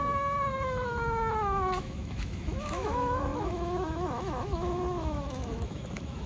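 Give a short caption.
Kittens meowing.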